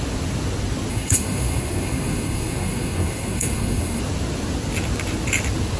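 Small scissors snipping the nibs off a tiny photo-etched brass part: a sharp snip about a second in, a smaller one a couple of seconds later, and a few faint clicks near the end, otherwise near silence.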